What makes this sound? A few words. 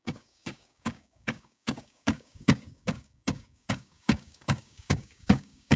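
whisk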